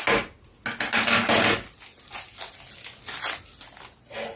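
Clear plastic packaging crinkling and rustling as it is cut and pulled off a doll. The loudest crinkle comes about a half to one and a half seconds in, then smaller rustles follow.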